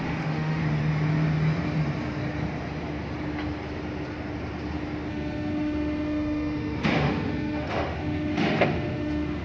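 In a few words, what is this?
crane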